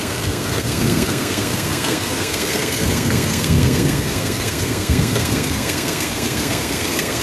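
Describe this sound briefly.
Hail and rain falling steadily on a street and nearby surfaces, a constant hiss.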